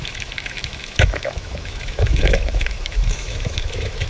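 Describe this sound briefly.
Underwater sound of a spearfishing dive.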